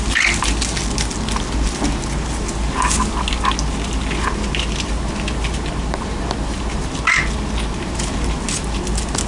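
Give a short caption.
Pet birds on a wire cage.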